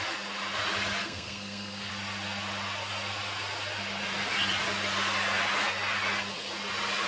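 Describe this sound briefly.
Henry cylinder vacuum cleaner running with a steady motor hum, its hose nozzle drawn along model railway track to suck up dirt from between the rails.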